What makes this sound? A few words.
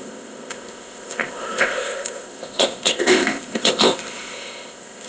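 paintbrush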